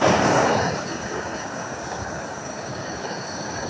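Handheld gas torch lit just after the start, loudest for the first half-second, then burning with a steady hissing flame played on a sawdust-and-wax fire-log firestarter ball.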